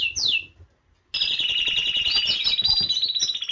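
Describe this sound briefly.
Domestic canary singing: long rapid trills and rolls alternating with series of quick chirps that slide down in pitch.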